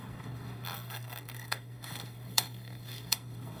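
Stickers being peeled back up off a paper planner page: soft paper and sticker rustling with a few sharp ticks, the loudest about two and a half seconds in, over a steady low hum.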